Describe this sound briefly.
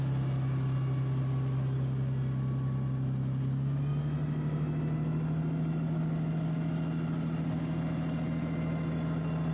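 John Deere 8420T track tractor's 8.1-litre six-cylinder diesel running.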